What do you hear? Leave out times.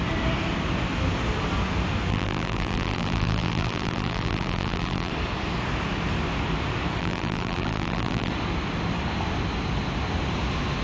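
Steady urban traffic noise with a heavy low rumble, as a rubber-tyred monorail train comes in along the elevated guideway.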